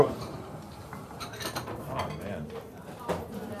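Café table sounds: a few scattered light clinks of plates and cutlery over faint background voices.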